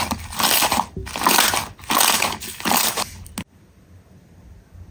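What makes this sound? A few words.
slime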